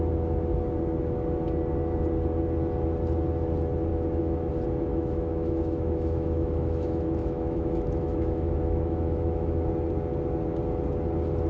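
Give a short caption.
Boeing 737-800 cabin noise in the climb, heard from a window seat beside the wing: the CFM56-7B turbofans' steady rush with an even hum of several fixed tones.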